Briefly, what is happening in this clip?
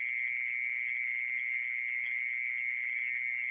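Mole cricket's continuous high-pitched trill: one steady, unbroken buzzing tone that holds at the same pitch and loudness throughout. This is the night sound popularly credited to earthworms.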